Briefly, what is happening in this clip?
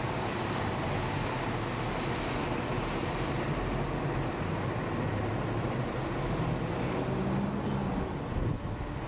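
Fire engine pulling out and accelerating, its engine running loudly.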